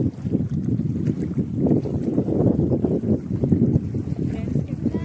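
Wind buffeting a phone's microphone: a loud, rough rumble with no break, over shallow sea water.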